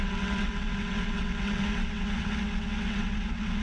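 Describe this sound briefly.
Onboard sound of a shifter kart's two-stroke engine running at high revs. Its pitch holds steady for long stretches.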